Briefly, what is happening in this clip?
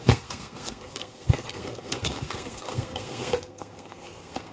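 A parcel being handled and pulled at while it is opened.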